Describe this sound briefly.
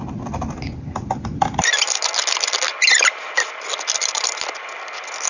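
Scissors cutting thick cardstock.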